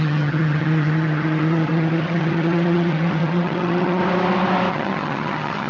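Road traffic: a motor vehicle's engine droning steadily with a slight rise in pitch midway, over a steady hiss of tyre and road noise.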